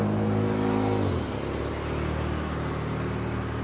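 A motor vehicle passing on the road, its engine note loud and steady, then dropping in pitch about one and a half seconds in as it goes by, and continuing lower.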